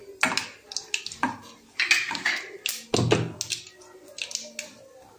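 Tempering spices (mustard seeds, urad dal, dried red chillies, curry leaves) crackling in hot oil in a metal kadai, with a metal ladle scraping and knocking against the pan. Irregular sharp pops and clinks, the busiest stretch about one and a half to three seconds in.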